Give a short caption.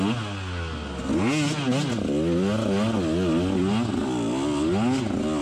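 2018 KTM 150XCW's 150 cc two-stroke single-cylinder engine revving up and falling back, over and over, in short bursts of throttle as the bike climbs a steep, slippery single track.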